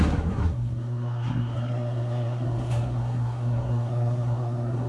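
Otis hydraulic elevator's power unit humming steadily, heard from inside the cab as the car travels, with a fainter whine joining about one and a half seconds in. The hum cuts off at the very end. A short burst of noise comes at the start.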